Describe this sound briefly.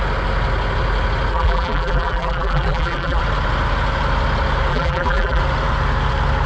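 Diesel semi-truck engine idling steadily, a continuous low, even engine sound with no changes.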